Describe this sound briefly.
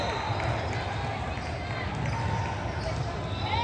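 Indistinct chatter of players and spectators echoing around a gymnasium, with a basketball bouncing on the hardwood court.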